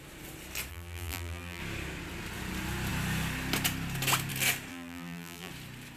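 Cardboard box and paper wrapping crinkling and rustling as hands unpack a boxed plant, with several sharp cracks. A low hum swells through the middle and fades near the end.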